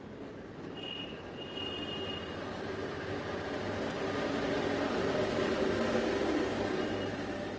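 Low rumbling noise that builds to its loudest about five and a half seconds in and then fades, like a vehicle passing by. A brief high steady tone sounds about a second in.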